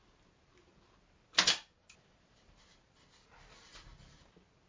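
A pneumatic pin nailer fires once about one and a half seconds in, a single sharp pop, driving a brad pin into a wooden bracket. It is followed by a light click and, near the end, a faint rustle as the wooden cabinet is handled.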